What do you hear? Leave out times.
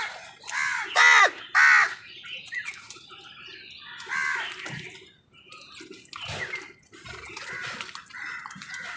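House crows cawing: a string of short, harsh caws at irregular intervals.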